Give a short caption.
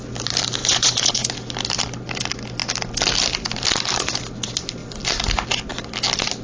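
Foil trading-card pack crinkling and being torn open by hand.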